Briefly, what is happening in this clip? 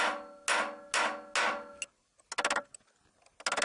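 Hammer striking a steel rivet set held on a cold rivet over a rail-section anvil, heading the rivet.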